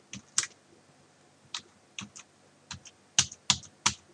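Computer keyboard keys pressed one at a time as a password is typed: about ten sharp key clicks at an uneven, unhurried pace.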